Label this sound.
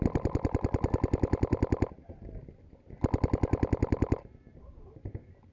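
paintball gun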